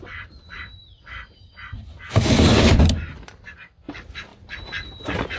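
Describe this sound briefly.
Backyard chickens clucking in quick, short notes.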